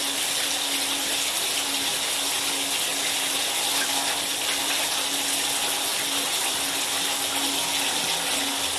Sound effects > Human sounds and actions
ducha/shower
Taking a shower. Tomando una ducha, desde el comienzo, antes de abrir el grifo.